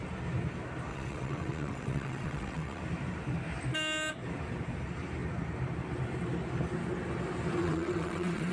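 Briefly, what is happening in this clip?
Steady engine and road rumble of a car driving on a highway, heard from inside the car.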